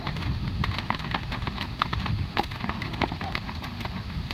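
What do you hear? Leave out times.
Large bonfire crackling, with many irregular sharp pops and snaps over a low rumble.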